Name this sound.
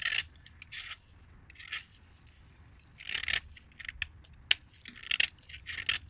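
knife scraping chalk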